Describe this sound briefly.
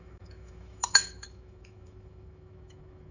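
Kitchen prep at a glass bowl: separate sharp clicks of eggshells and a spoon tapping the glass.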